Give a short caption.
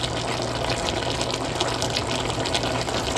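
Pork and liver igado simmering, a steady bubbling and crackling.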